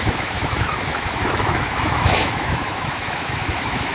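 Shallow sea surf washing and fizzing, with wind buffeting the microphone; a brief louder wash about two seconds in.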